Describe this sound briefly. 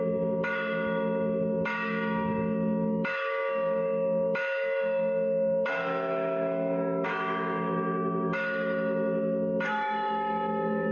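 Church bells ringing the traditional Solsona Cathedral toll for the death of a Pope, heard close up inside the belfry.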